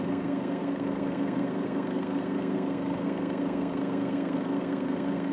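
Front-loading washing machine running with a steady, even hum that does not change.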